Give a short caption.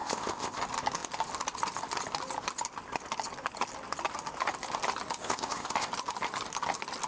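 Many horses walking past, their hooves clip-clopping in a continuous, overlapping clatter.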